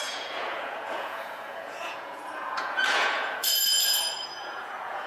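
Metal gym weights knocking together: a loud thud about two and a half seconds in, then a short ringing clank that dies away within a second.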